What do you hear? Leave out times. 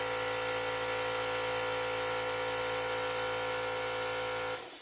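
Air compressor running steadily with a motor hum and a hiss.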